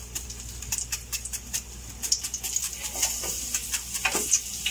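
Onion being cut with a knife in the hand, the pieces dropping into hot olive oil in a pot: irregular small crisp clicks and ticks, with a faint sizzling hiss that grows from about halfway through.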